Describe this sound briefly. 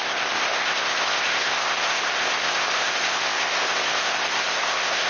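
Steady rain falling, an even hiss.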